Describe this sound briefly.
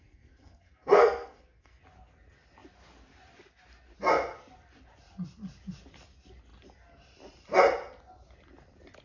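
A dog barking.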